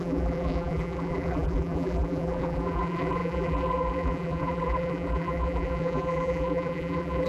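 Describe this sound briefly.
MTR M-train electric multiple unit running, heard from inside the car: a dense rumble of wheels on track under a steady, high whine from the traction equipment, the "ghost howl" this train is known for.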